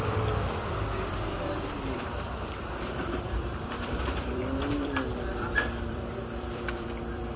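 City bus engine and drivetrain heard from inside the cabin while moving: a steady low rumble with a whine whose pitch sinks, rises and falls as the bus changes speed. A sharp knock about five and a half seconds in.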